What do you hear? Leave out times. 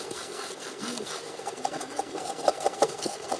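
Rapid, repeated scraping of sand against aluminium cooking pots as they are scrubbed clean by hand, with voices talking.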